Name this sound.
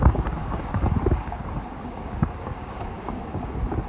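wind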